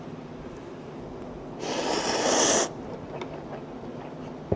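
Slurping of stir-fried instant ramen noodles: a noisy slurp of about a second, building up and then cutting off. A faint click follows, and a second slurp starts near the end.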